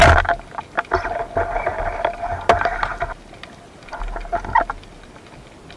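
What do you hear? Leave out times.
Underwater water noise.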